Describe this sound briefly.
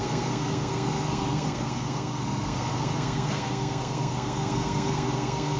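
Paper tube sanding and waxing machine running.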